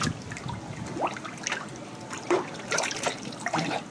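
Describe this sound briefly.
Water splashing and sloshing as a dog paddles in a shallow plastic kiddie pool, over the steady trickle of a garden hose running into the water.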